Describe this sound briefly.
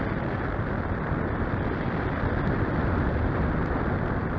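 Steady rush of airflow buffeting the microphone of the camera riding on a Parkzone Radian RC sailplane as it glides, with no motor whine.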